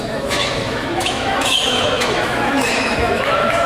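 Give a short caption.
A volleyball being struck and bouncing on a hardwood gym floor, repeated sharp hits that echo through a large hall, over the constant indistinct voices of players and spectators.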